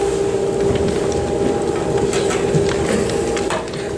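A steady held tone runs throughout, over faint knocks and shuffling from people moving about.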